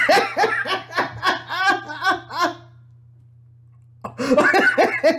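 A man laughing in quick repeated bursts. He breaks off for about a second just after the middle, then laughs again.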